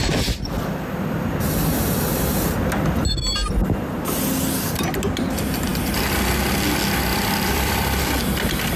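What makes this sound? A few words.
sewing machine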